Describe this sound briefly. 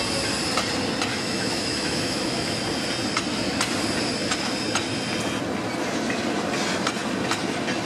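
Freight train of empty grain hopper cars rolling past at close range: a steady rumble with the clickety-clack of wheels over rail joints.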